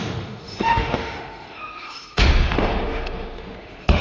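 A rubber ball thudding on a concrete floor: a sharp hit at the start, a couple of smaller knocks about a second in, and a heavier thud about two and a half seconds in.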